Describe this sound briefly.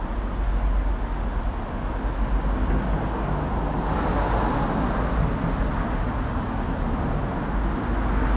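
Town street traffic: cars driving along the road.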